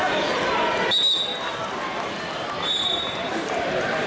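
Many overlapping voices of spectators chattering in a large gym. Two short, high-pitched tones cut through it, one about a second in and a fainter one near three seconds.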